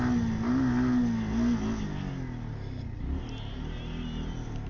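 Sport motorcycle engine running as the bike rolls and slows in traffic, a steady drone that eases off and gets somewhat quieter about two seconds in.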